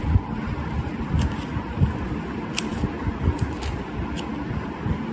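Metal scissors cutting through folded paper: short, crisp snips, one every second or so, over low handling rumble.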